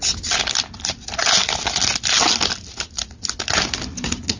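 Foil hockey-card pack wrappers crinkling and tearing as they are handled, in irregular rustling bursts. The bursts are loudest in the middle and fade near the end.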